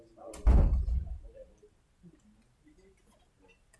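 A classroom door shutting with a single heavy thud about two-thirds of a second in, dying away within a second.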